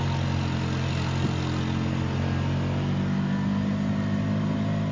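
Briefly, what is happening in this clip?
Bus engine running while driving, heard from inside the bus.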